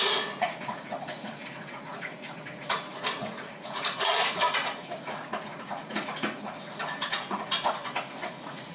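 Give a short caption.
Metal dog bowl clattering and ringing as an English bulldog eats from it while a person holds and handles the bowl.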